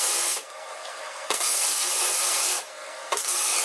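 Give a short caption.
Metalworking power tools in a run of abruptly cut clips.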